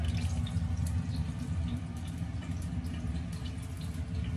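Oil heating in a wok on a lit gas stove: a steady low rumble with scattered light crackles.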